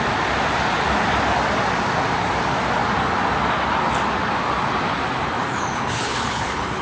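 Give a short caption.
Motor traffic on a city street.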